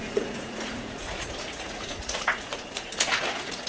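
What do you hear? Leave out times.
Footsteps crunching over plaster debris.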